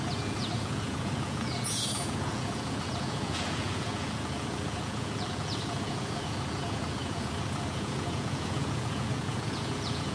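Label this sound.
ambience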